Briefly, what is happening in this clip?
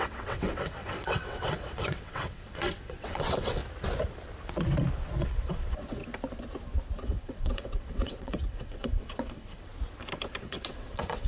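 Scattered knocks and clicks of handwork with a knife and a hand-cranked metal meat grinder being clamped to a wooden table.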